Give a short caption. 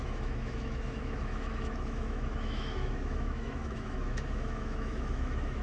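Tractor engine running steadily, heard from inside the closed cab, with a few sharp clicks.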